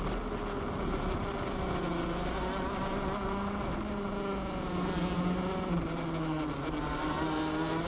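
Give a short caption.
Onboard a 125cc two-stroke shifter kart at racing speed.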